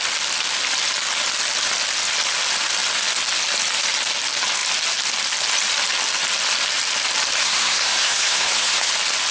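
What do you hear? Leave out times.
Chicken karaage deep-frying in a pot of oil, sizzling.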